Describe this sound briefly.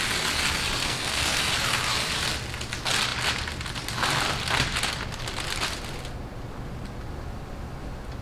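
Masking paper and plastic sheeting crinkling and tearing as they are peeled off freshly painted panels, with masking tape ripping free.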